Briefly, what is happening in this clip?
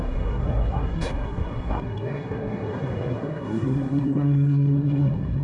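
Road traffic and car noise in slow, dense city traffic, with voices mixed in.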